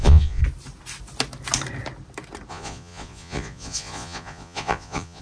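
Photocard binder and its plastic sleeve pages being handled: a dull thump just after the start, then scattered light clicks and taps.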